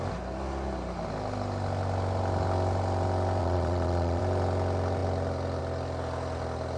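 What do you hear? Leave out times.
BMW engine heard at the exhaust tips.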